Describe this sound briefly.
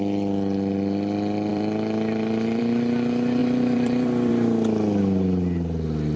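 Off-road 4x4 engine revving hard under load, as on a steep climb out of water.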